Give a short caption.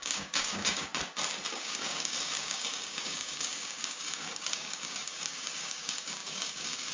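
Electric arc welding: a few short sputters as the arc is struck.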